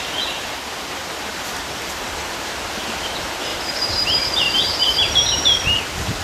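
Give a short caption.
Outdoor ambience.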